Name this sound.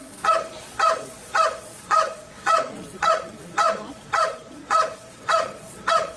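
dog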